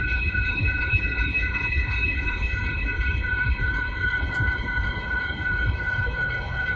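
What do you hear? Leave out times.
Union Pacific freight train of boxcars rolling past a grade crossing with a steady low rumble, while the crossing bells ring continuously over it.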